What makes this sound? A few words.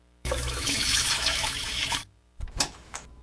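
pouring liquid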